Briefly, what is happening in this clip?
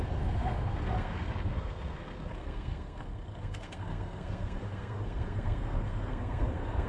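Wind rushing over an action camera's microphone while riding an e-bike along asphalt, with tyre noise underneath.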